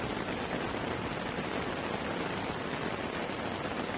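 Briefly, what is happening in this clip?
Heavy, steady rain falling on a tarp overhead and on the wet forest floor, an even hiss throughout.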